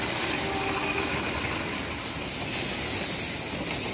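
Passenger coaches of the KA Penataran train rolling past, their wheels rumbling and clattering steadily over the rails, with a thin high squeal about halfway through.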